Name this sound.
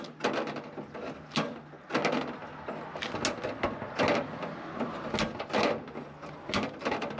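wire cutters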